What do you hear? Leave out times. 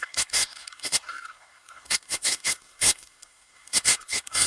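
Domestic electric sewing machine stitching slowly.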